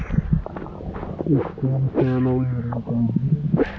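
A man speaking in short phrases outdoors, including one drawn-out vocal sound near the middle, over soft scattered steps and scuffs on wet, muddy ground.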